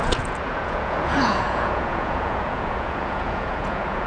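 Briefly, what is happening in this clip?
Steady outdoor background noise, a constant hiss and rumble.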